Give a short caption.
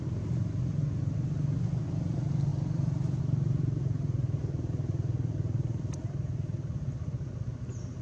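Steady low rumble of motor vehicles, with a faint high hiss and a few scattered light clicks.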